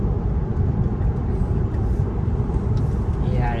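Steady road and tyre noise heard inside the cabin of an electric Tesla at highway speed, a low even rumble with no engine sound.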